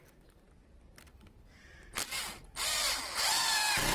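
Parkside PDSSA 20-Li A1 cordless impact driver with a brushed four-pole motor driving a 2.9 × 50 mm screw into a wooden beam. A short blip of the trigger comes near the middle. Then the motor whines for about a second and a half and gets louder in the last part, where the impact mechanism engages to seat the screw, before it stops abruptly.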